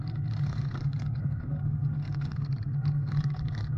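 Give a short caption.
Vehicle engine running with a steady low drone, and a rougher noise above it that swells and fades.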